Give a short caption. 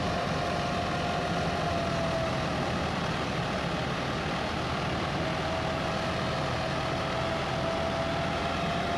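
Tractor-driven wheat thresher running steadily under load as wheat bundles are fed in, together with the Massey Ferguson 375 tractor's diesel engine that powers it. A steady whine that wavers slightly in pitch rides over the dense machine noise.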